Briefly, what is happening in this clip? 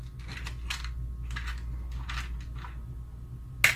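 Scattered light clicks and taps of small screws and parts being handled and a screw being fitted with a hand screwdriver.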